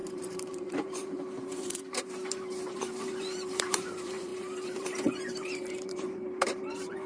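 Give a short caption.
Small rotary grinder with a burr, hand-held, cutting into an aluminium plate. Its motor whines and dips in pitch and recovers each time the burr bites.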